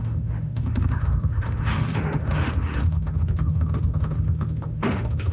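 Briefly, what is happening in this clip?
Typing on a computer keyboard: a quick, steady run of key clicks.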